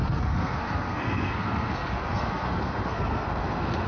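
Steady low outdoor rumble, a little stronger in the first half second, with a short high-pitched call about a second in.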